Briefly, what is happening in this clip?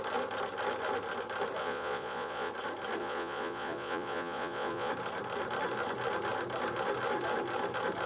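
Thin slitting saw blade spinning on a machine spindle and cutting a slit into a small brass pin: a steady mechanical whir.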